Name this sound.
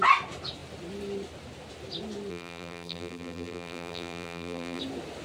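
dove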